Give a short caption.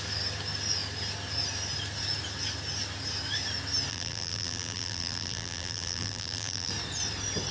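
A flock of caged laying quail chirping together: a dense, unbroken chatter of many short high chirps, over a steady low hum.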